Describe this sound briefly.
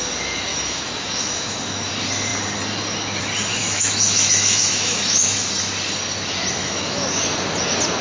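Tropical forest ambience: a steady high insect trilling.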